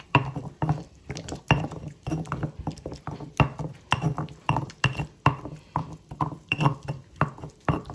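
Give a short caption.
Stone pestle (tejolote) pounding and grinding roasted tomatoes and serrano chiles in a volcanic-stone molcajete.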